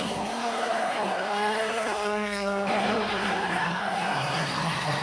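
World Rally Car engine revving hard at speed, its pitch climbing and then dropping several times through gear changes as the car passes.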